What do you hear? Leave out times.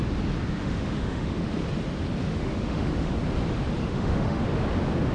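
Strong wind buffeting the microphone over the steady rush of heavy surf breaking on the shore.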